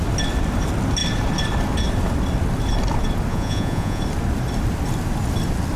bad freienwalde/oder: uchtenhagenstraße - the city, the country & me: street ambience
stormy evening, mic in the window, street ambience, rustling leaves
the city, the country & me: january 2, 2015